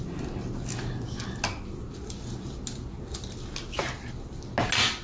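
A chef's knife scraping and tapping on a wooden cutting board as it works the flesh off a grilled eggplant's charred skin: faint scattered scrapes and clicks, then one short, loud scrape about four and a half seconds in.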